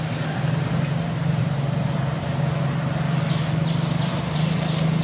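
Outdoor ambience: a steady low hum under the high, steady buzz of an insect, with a few faint brief rustles.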